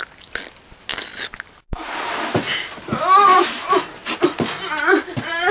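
A few faint clicks and handling knocks, then from about halfway a girl's wordless voice, wavering cries that rise and fall in pitch.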